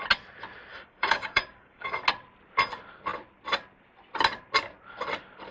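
Ratchet wrench clicking in short, uneven strokes, about two a second, as it works a 1-inch grade 8 threaded rod at a blade tensioner.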